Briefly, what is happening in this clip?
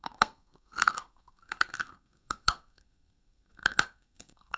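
Close-miked chewing of a mouthful of edible chalk candy.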